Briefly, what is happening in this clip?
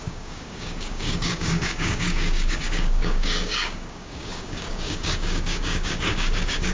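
A ceramic knife sawing back and forth through a whole orange's peel and flesh on a wooden cutting board, slicing it into thin rounds. The strokes make a rapid rasping that swells and eases, with a few sharp clicks along the way.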